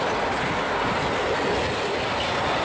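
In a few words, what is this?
freight train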